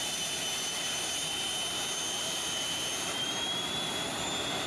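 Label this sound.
jet engine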